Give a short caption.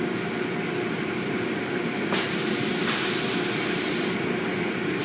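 Automatic tunnel car wash running.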